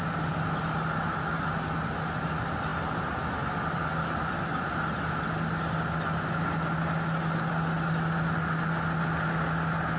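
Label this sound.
engine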